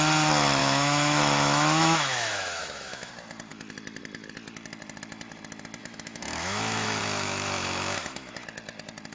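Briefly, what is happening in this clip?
Drawknife shaving a wet poplar plank in a run of short scraping strokes.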